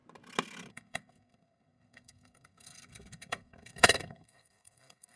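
Scattered light clicks and knocks of objects being handled, the loudest a short knock about four seconds in.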